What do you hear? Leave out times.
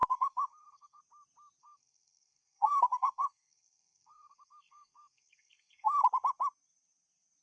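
Zebra dove (perkutut) cooing.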